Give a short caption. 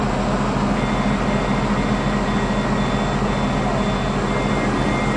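Passenger train running, heard from inside the carriage.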